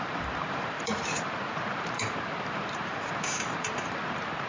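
Metal ladle clinking against the rim of a stainless steel soup pot: two sharp clinks about a second apart, then a fainter tick, over a steady background hiss.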